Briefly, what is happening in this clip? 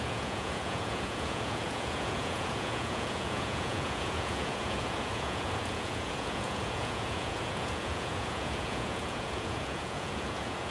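Steady rain falling on puddled ground and tree leaves: an even hiss with scattered ticks of single drops.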